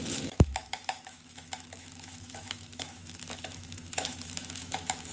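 Wooden chopsticks stirring and breaking up cooked rice with browned garlic in a nonstick frying pan, with many small clicks and scrapes against the pan over a light sizzle of oil. A sharp knock comes just under half a second in, and the sizzle drops soon after.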